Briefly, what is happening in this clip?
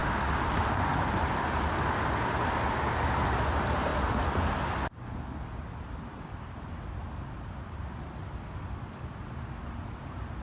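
Steady rushing hiss of a swollen, fast-flowing river pouring past concrete bridge piers.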